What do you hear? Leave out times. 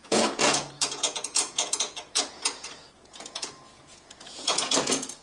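Irregular metallic clicks, knocks and rattles from hand-tool work on a kit car's handbrake cable fittings.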